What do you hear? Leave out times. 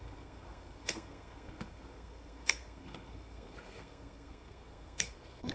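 About seven sharp, isolated clicks and snaps from hand work on an opened Sansui power amplifier.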